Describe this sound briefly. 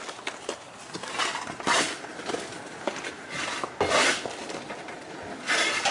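Old roof covering being torn and scraped up by hand: a run of short scraping and tearing strokes, some louder than others.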